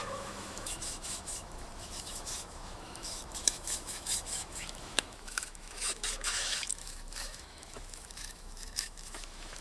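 Kitchen knife cutting and scraping along raw sturgeon on a wooden cutting board, a run of irregular rasping strokes as the blade works through the flesh, with two sharp clicks about three and a half and five seconds in.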